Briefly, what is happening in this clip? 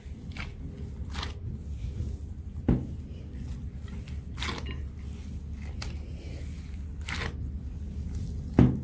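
Cookie dough with raisins and walnuts being kneaded by a hand in a disposable plastic glove in a glass bowl: soft squishing and rustling of the glove and dough, with four dull knocks.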